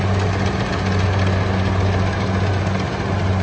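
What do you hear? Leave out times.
Kubota DC70 rice combine harvester's diesel engine and threshing machinery running under load as it cuts lodged rice, a steady low drone with a slight pulse.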